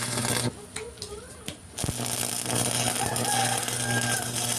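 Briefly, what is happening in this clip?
Electric arc welding: two runs of dense crackling hiss over a steady electrical hum.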